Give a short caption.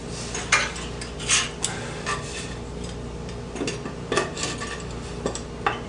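Clinks and taps of a metal measuring tool being handled and set against a glued-up wooden board while its thickness is checked.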